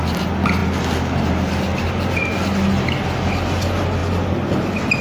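Marker pen writing on a whiteboard: faint scratching strokes with short, high squeaks here and there as the letters are drawn, over a low steady room hum.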